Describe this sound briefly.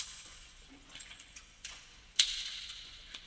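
Scattered crackling clicks of a boiled prawn's shell being broken and peeled apart by hand.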